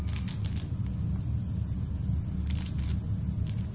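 Handling noise: a low steady rumble with two short clusters of crackly clicks, about half a second in and again about three seconds in.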